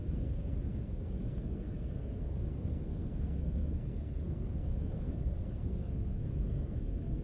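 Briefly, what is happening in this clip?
Steady low rumbling noise with no distinct calls or sudden sounds.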